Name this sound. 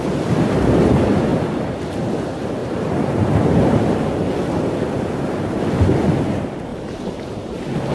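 ocean surf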